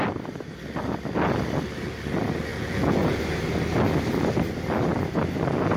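Open military jeep driving along a lane, its engine and road noise mixed with wind buffeting the microphone in gusts.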